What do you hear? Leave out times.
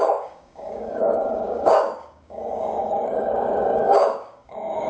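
Small dog growling in long stretches, each broken off by a sharp bark.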